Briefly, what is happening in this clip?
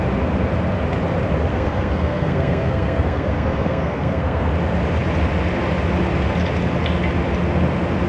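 Corn and vegetable fritter batter (bakwan jagung) deep-frying in hot oil in a wok: a steady sizzle.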